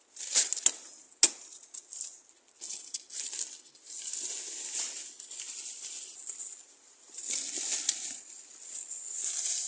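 Footsteps crunching through dry leaf litter and brushing past undergrowth in uneven spells, with a few sharp cracks about a second in.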